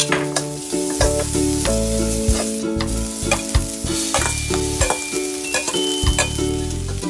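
Minced ginger and garlic sizzling in hot oil in a wok, then chopped pickled mustard greens stir-fried in it. A steady sizzle runs throughout, with frequent sharp clicks and scrapes of the utensil against the pan.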